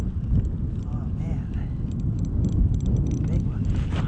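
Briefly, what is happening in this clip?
Wind buffeting the microphone, a loud rough rumble, with faint clicking from a small ice-fishing reel being cranked in.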